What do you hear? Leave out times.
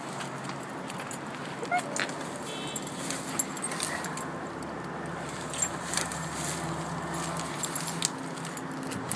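A Vizsla puppy pushing and rolling through dense low shrubs: soft rustling of the branches with scattered light crackles.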